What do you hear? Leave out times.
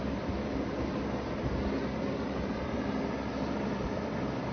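2002 Bard 3-ton wall-mounted heat pump running steadily in cooling mode, its compressor humming under the even rush of the condenser fan.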